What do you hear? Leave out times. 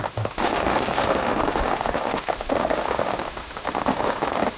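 Knife and fork cutting a crisp waffle on a bamboo board: two stretches of scraping as the knife saws through, among many light clicks and taps of the metal cutlery on the wood.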